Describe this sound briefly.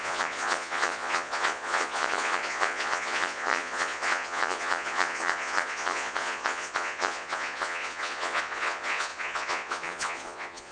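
Audience applauding.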